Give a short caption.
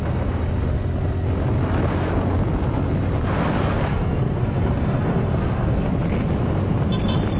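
Steady wind rush on the camera microphone of a motorcycle being ridden along a highway, with the engine running underneath.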